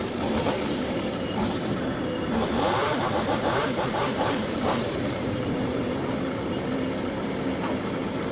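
An engine running continuously, its pitch wavering up and down, with one sharp knock near the end.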